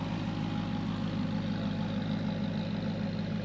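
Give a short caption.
Chevrolet C6 Corvette's V8 running at low idle-like speed with a steady low rumble as the car creeps away.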